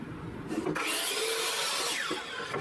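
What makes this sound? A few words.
miter saw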